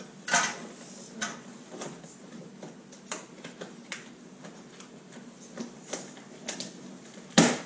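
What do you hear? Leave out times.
A sealed cardboard box being cut open and handled with scissors on a glass-topped table: scattered clicks, taps and scrapes of cardboard and tape.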